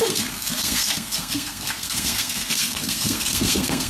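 Pug puppies scrambling on a wooden floor, their claws pattering in quick ticks, with a few short, faint squeaky yips.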